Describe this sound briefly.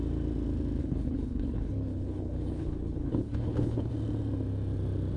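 Ducati Monster 821's 90-degree V-twin engine running under way, its pitch climbing and falling again and again as the throttle is worked and gears are changed.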